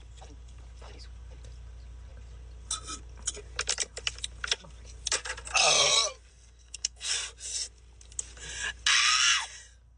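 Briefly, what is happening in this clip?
Shotgunning a can of Monster Energy: gulping and fizz from the punctured can, with small clicks.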